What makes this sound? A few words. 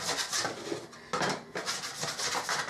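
bench scraper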